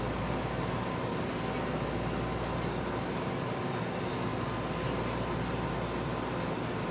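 Steady background hum and rumble of machinery, with a few faint light clicks.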